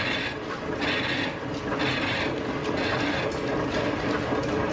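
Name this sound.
metal lathe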